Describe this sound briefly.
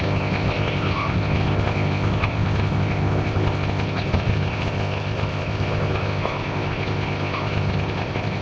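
Track-Marshall crawler tractor's diesel engine running steadily under load as it tows a plough through the field.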